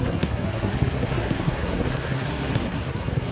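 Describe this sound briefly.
Steady wind buffeting the microphone over a low, even boat-motor drone and rushing water, heard from aboard a boat on the lake.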